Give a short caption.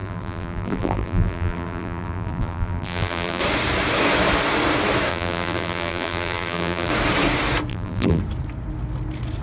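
Hose nozzle spraying water onto a painted car panel to rinse off wash soap.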